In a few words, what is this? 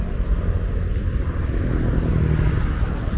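traffic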